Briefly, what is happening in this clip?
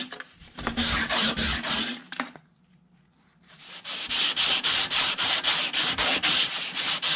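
Hand sanding of the metal canister of an old rusty hand-crank ice cream maker with an abrasive pad, in fast back-and-forth scratchy strokes.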